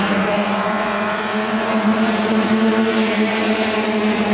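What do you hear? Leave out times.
Several front-wheel-drive four-cylinder race cars running hard around an oval track, their engines overlapping. The engine notes rise and fall as cars pass and move around the track.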